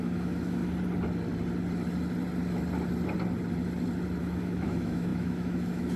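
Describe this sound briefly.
Hidromek HMK 230LC H4 tracked excavator's diesel engine running steadily while it digs.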